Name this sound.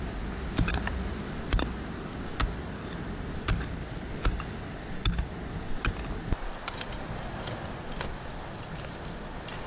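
hoe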